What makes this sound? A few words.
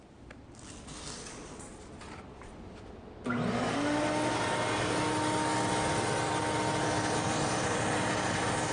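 vacuum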